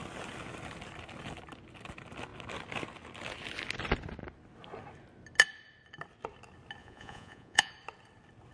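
A spoon stirring chopped corn salsa in a glass bowl: soft, moist rustling and scraping of the vegetables, then two sharp clinks of the spoon against the glass, about two seconds apart, each ringing briefly, with a few lighter taps between.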